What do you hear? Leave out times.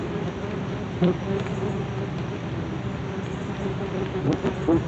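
Yellow jackets buzzing around the phone's microphone: a steady wing drone, with a few sharp ticks and brief louder passes.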